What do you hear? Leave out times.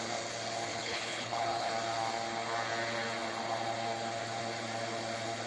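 Pressure washer running steadily: the pump motor hums while the high-pressure jet hisses against the wet stone floor of a fountain basin.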